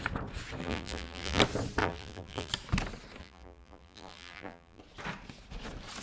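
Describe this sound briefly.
Desk handling noises close to the microphone: irregular clicks, rustling and scraping in clusters.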